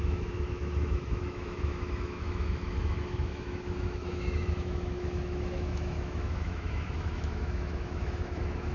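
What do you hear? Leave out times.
A fluctuating low rumble with faint, indistinct murmuring voices.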